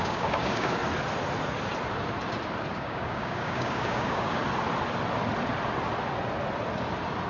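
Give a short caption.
Steady city street traffic noise: the continuous sound of passing cars and engines.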